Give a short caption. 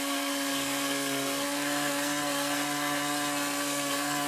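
Husqvarna 365 two-stroke chainsaw running under load as it rip-cuts lengthwise through an oak log.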